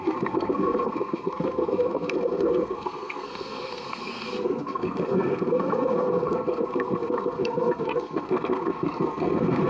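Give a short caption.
Scuba diver breathing through a regulator underwater.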